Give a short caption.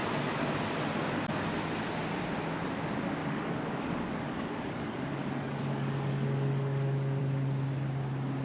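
Street traffic: a steady rush of passing vehicles.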